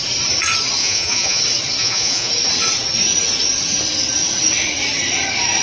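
Steady, high-pitched chirring of insects, with one sharp click a little over half a second in.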